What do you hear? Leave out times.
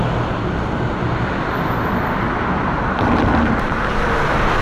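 Road traffic.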